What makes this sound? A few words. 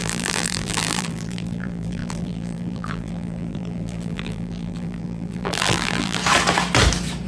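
paper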